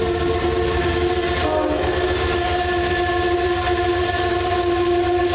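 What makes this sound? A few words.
train horn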